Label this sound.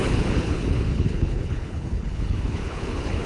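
surf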